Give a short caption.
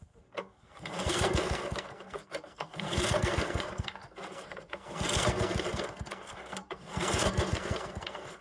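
Old Briggs & Stratton single-cylinder engine on a 1985 yard vacuum being pull-started. About six pulls of the recoil starter turn it over without catching.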